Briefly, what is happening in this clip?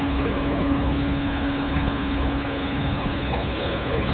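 Thunder Tiger Raptor E700 electric RC helicopter in flight at a distance, its rotors and motor making a faint, steady hum.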